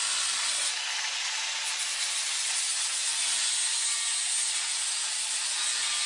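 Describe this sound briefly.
Angle grinder cutting the steel at a Lada's door pillar, running steadily under load with its pitch shifting a little as it bites. It is cutting away door hinges that have rusted through.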